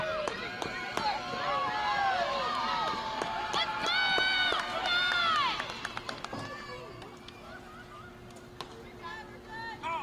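Several voices of softball players and spectators shouting and cheering in short overlapping calls as a run scores, with scattered sharp claps or knocks; the shouting dies down about five and a half seconds in, leaving a steady faint hum.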